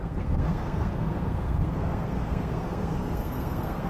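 Wind buffeting the microphone of a camera riding on a moving e-bike: a steady low rumble over tyre and road noise, with two louder swells in the first two seconds.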